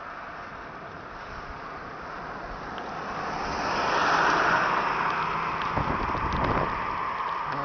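Wind rushing over a moving microphone along a road, with traffic noise swelling about halfway through. A brief wavering tone comes near the end.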